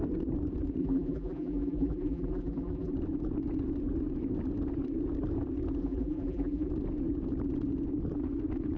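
Steady rumble of wind and rough dirt-track riding picked up by an action camera travelling on a mountain bike, with scattered small rattles from bumps.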